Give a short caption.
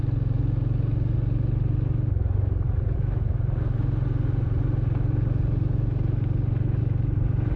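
Motorcycle engine running steadily at cruising speed as the bike rides along a road.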